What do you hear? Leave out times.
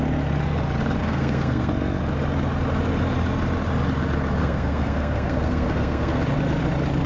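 Off-road vehicle engine running steadily while riding a trail, its pitch rising and falling slightly with the throttle.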